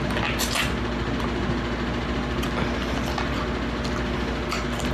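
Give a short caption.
Eating boiled corn on the cob close to the microphone: scattered short bites, crunches and wet mouth clicks.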